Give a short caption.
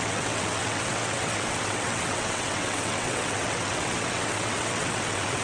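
Steady rush of wind over a camera mounted on a Formula One racing airplane at full racing speed, with the steady low drone of its Continental O-200 engine and propeller underneath.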